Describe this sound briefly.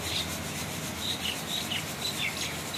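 A stream of sesame seeds poured in front of an electric pedestal fan, giving a steady rushing hiss over the fan's low hum as the fan winnows the fine chaff out of the seed.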